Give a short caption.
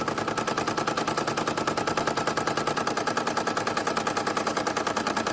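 Brother PE-770 home embroidery machine stitching at speed.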